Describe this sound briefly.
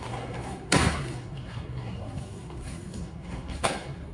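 Clear plastic packaging tray being handled and knocked against the floor: a few sudden clatters and rustles.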